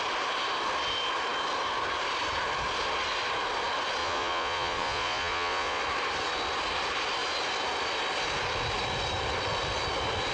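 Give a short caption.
Antonov An-225's six turbofan engines running steadily at low power as the aircraft taxis, a constant jet whine over a broad rush of noise.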